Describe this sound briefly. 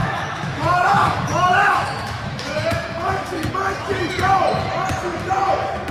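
Basketball being dribbled and bounced on a hardwood gym floor during a youth game, with players and spectators talking and calling out, echoing in the large hall. A few short high-pitched squeals come later on.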